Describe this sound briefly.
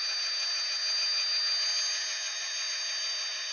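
Cordless drill running steadily under load as it drills out a rivet in a diecast toy tractor.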